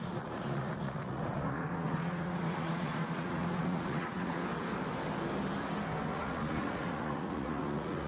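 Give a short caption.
Several oval race car engines running together as a pack laps the track, their pitch rising and falling over and over as the cars accelerate down the straights and ease for the bends.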